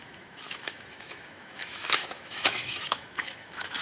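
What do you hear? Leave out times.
Rustling and light clicks of a plastic cash envelope being pulled from a zippered binder pocket and paper bills being handled.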